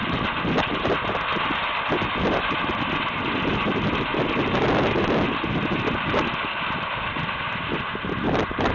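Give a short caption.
Tractor engine running steadily while it powers a New Holland combi round baler-wrapper, with the machinery's hum held steady.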